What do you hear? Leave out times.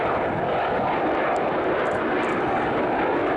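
Bombardier Global Express business jet on the runway.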